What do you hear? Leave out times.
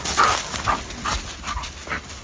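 Malamute puppy panting.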